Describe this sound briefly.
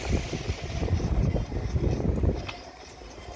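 Low, steady vehicle rumble heard from inside a car cabin beside railway tracks.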